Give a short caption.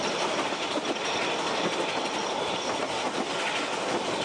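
Ride in a narrow-gauge steam train carriage: a steady rumble of wheels on the rails and rushing air throughout.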